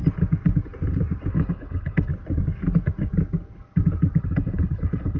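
Fast typing on a computer keyboard: a rapid run of dull key clicks, with a brief pause about four seconds in.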